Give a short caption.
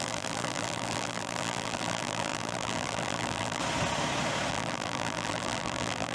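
Peterbilt 357 dump truck's Caterpillar C13 six-cylinder twin-turbo diesel idling steadily.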